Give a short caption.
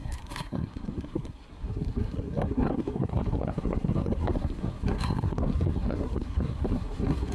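Bicycle rolling over rough, cracked asphalt, heard through a GoPro mounted under the saddle: a low road rumble with many rattling clicks and knocks, plus some wind on the microphone.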